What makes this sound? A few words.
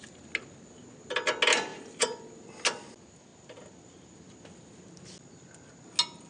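brake caliper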